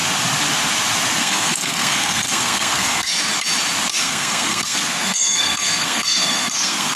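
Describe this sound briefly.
Machete chopping a coconut on a rock.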